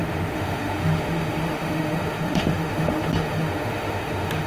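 Selpic Star A mini 3D printer running a print, its stepper motors humming in a steady, pulsing drone as the print head moves over the bed laying filament. A few sharp clicks stand out between about two and a half and three and a half seconds in.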